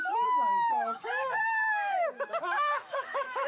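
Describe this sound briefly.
Children's excited high-pitched voices, squealing and shouting over one another in long, sliding cries.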